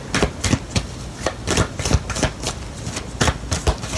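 Tarot cards being shuffled by hand: faint, irregular light clicks and slaps of card on card, about four a second.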